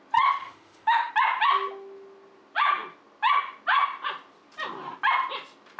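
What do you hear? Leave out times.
Puppy barking at a playmate.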